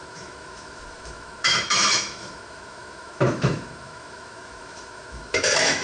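Ceramic plates clinking and clattering against each other as they are handled, in three short bursts about two seconds apart.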